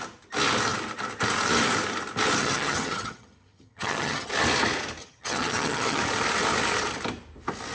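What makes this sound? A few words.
ratchet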